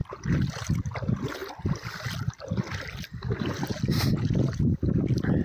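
Wind buffeting an open-air phone microphone: an uneven, gusting low rumble, mixed with the movement of shallow water around people wading.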